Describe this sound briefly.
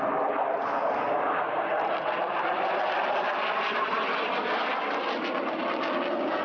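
MiG-29 Fulcrum jet fighter flying its display.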